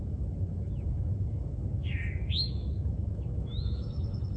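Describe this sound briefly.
Songbirds singing in short, high phrases.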